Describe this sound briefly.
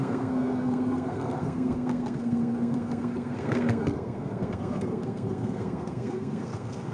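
Miniature ride-on railway train running along the track: a steady rumble and clatter of wheels on rail, with a drone from the locomotive that slowly falls in pitch.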